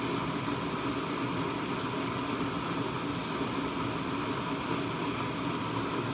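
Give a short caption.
A steady low hum with hiss, like a running machine or fan.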